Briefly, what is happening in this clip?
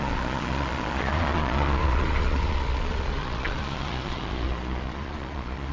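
Steady wind and road noise of a bicycle ride on wet streets, picked up by a handlebar-mounted camera's microphone, with car traffic passing.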